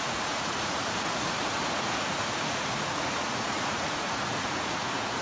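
Fast-flowing river rushing over rocks in white-water rapids, a steady rush of water.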